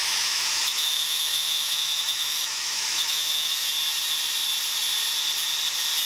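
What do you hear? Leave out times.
Angle grinder with a sanding disc grinding the flat of a leaf-spring steel knife blade.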